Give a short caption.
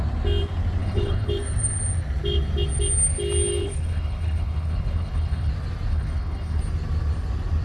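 Car horns honking in short toots over the steady low rumble of slow-moving traffic.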